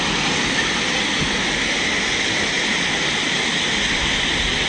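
Fountain jets spraying and splashing into a stone basin: a steady rush of falling water.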